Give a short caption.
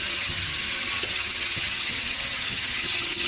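Marinated chicken boti kebabs on wooden skewers frying in hot oil in a frying pan: a steady sizzle with spitting crackles as the meat cooks.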